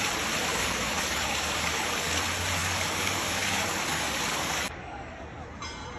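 Fountain jets splashing: a loud, steady rush of water that cuts off abruptly about five seconds in, leaving a quieter murmur of crowd voices.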